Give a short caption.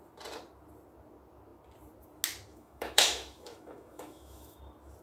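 Handling sounds of felt-tip markers and folded paper being moved about on a wooden table: a handful of short taps and rustles.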